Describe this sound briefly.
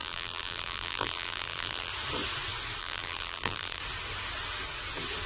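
Wooden spatula stirring and scraping grated coconut and pandan leaves in a pan over a steady hiss.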